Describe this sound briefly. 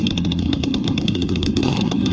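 GP-76 two-stroke gas engine of a large radio-controlled RV-8 model plane running steadily at low throttle on the ground.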